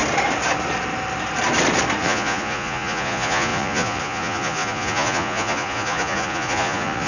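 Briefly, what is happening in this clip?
Open-air tram trolley under way: a steady rumble of its engine and running gear, with scattered clicks and rattles.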